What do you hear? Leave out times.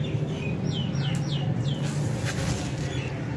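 Small birds chirping, a quick run of about five short downward-sliding chirps, over a steady low hum.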